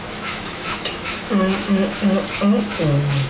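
A person humming four short closed-mouth "mm" notes, then a lower, longer one, the way someone hums while eating. Faint clicks and rustles run underneath.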